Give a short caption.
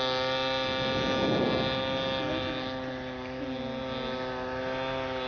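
Gas engine of an R/C model airplane, a 31cc Ryobi two-stroke, turning a 16x8 three-blade propeller in flight, a steady drone at nearly constant pitch.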